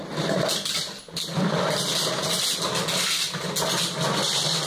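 Small die-cast toy cars rattling and clattering against each other and a plastic jar as the jar is shaken and tipped out, a dense, continuous jumble of clicks.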